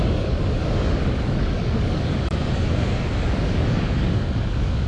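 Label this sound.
ocean surf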